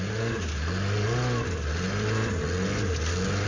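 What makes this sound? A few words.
race car engine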